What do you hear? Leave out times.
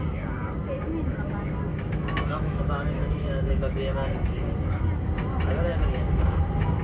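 Busy city street ambience.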